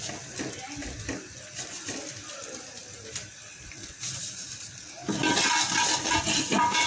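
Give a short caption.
Wooden spatula stirring semolina into boiling water in a steel pot.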